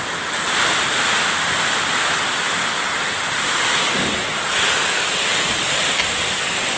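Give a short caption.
Heavy rain driven by strong, gusting wind: a loud, steady rushing noise.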